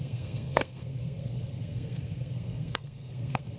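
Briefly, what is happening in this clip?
Comic books being handled by hand: a few short, light taps and clicks as issues are picked up and set down, over a steady low hum.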